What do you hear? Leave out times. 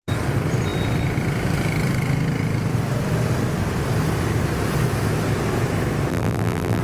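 Rain falling.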